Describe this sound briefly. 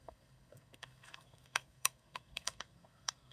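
Plastic bowls, bottles and metal cooking utensils being handled and set down: scattered short clicks and knocks, with a couple of brief scrapes.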